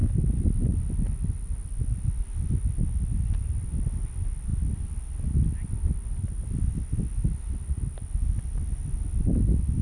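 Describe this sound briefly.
Wind buffeting an outdoor microphone: an uneven low rumble that rises and falls in gusts, with a faint steady high-pitched whine above it.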